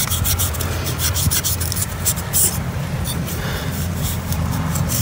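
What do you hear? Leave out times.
A knife sawing and scraping through tough blacktip shark skin in faint, scratchy strokes, over a faint steady low hum.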